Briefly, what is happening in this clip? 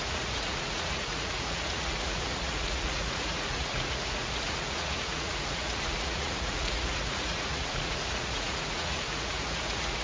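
Steady rain falling: a continuous, even hiss with a low rumble underneath.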